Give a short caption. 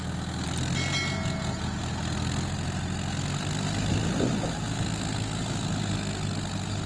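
Diesel engines of a Mahindra Arjun tractor and a JCB 3DX backhoe loader running under load while the bogged-down tractor and its sand-loaded trailer are worked free of soft ground.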